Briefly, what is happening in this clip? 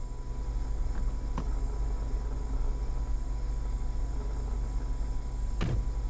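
A steady low rumbling hum with a faint high tone over it, broken by a few faint single clicks.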